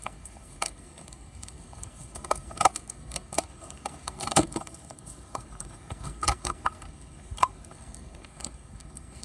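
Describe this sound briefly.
Irregular metallic clicks, taps and scrapes as a tin can and a square steel tube are handled and fitted together.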